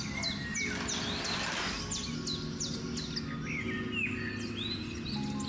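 Birds chirping outside, a string of short, sharp, downward-sliding chirps repeating through the whole stretch, with one brief rustle about one and a half seconds in.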